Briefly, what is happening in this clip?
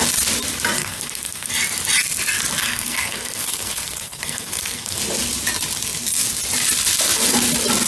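A rice-flour and microgreen roti frying in oil on a hot tawa, sizzling steadily, with a metal spatula scraping under it and lifting it now and then.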